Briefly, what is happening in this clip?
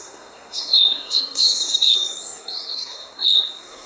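Common chaffinch (Fringilla coelebs) vocalising.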